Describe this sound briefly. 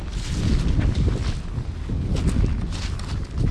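Wind rumbling on the microphone, with footsteps and scattered knocks and clatters as large door panels are carried and handled.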